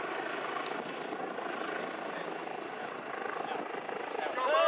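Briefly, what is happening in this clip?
A steady mechanical engine drone holding one pitch throughout, with shouting voices now and then.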